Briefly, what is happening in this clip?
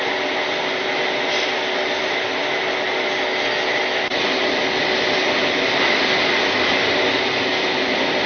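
Steady background hum and hiss of a railway station platform with trains standing at it, with no announcement or train movement.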